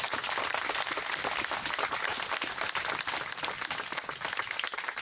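Small audience applauding, many hand claps running together.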